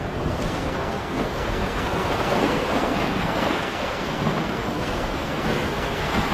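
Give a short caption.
Wind on the microphone over sea waves: a steady rushing noise that swells and eases.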